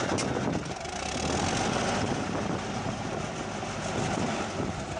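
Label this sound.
engine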